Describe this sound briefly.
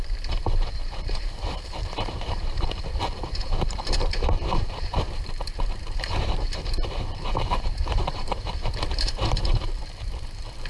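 Mountain bike riding over a dirt trail.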